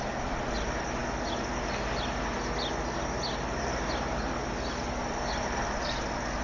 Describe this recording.
Ambiente el el campo de Vilanova. Gorriones, molinillo y una segadora. WLD